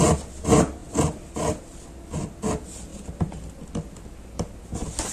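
Embroidery needle and thread being drawn back and forth through tightly woven new cotton fabric stretched in a hoop while working a filling stitch. A run of short pulls, about two or three a second, louder in the first two seconds and fainter after.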